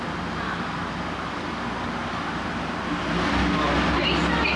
Bedford-Stuyvesant, Brooklyn, NY, USA - Monday night Brooklyn street sounds
The corner of Putnam Avenue and Classon Avenue at the border of the Bedford-Stuyvesant and Clinton Hill neighborhoods. 10pm on a Monday night in August. Street sounds, cars, stereos, bicycles, conversation, etc. Recorded on a MacBookPro